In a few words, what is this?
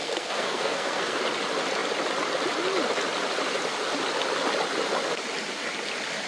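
water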